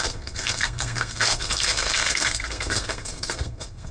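Crinkling and rustling of a trading-card pack's plastic wrapper being opened, with the cards handled, in quick crackly clicks that thin out near the end.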